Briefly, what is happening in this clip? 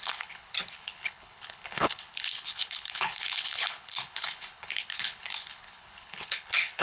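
A foil-lined trading-card booster pack wrapper being torn open and crinkled by hand: several clusters of sharp tearing and crackling rustle with short quiet gaps between them.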